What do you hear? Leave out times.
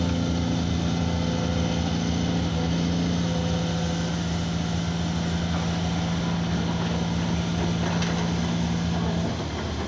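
Heavy diesel engines of a Cat 340D hydraulic excavator and a dump truck running steadily while the excavator loads coal into the truck.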